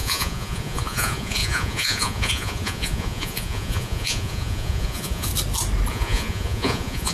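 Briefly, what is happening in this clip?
A person nibbling the chocolate coating off a Kit Kat wafer finger and chewing, faint, with scattered small crisp clicks from the bites.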